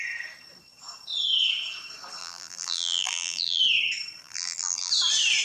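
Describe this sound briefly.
Bird calling.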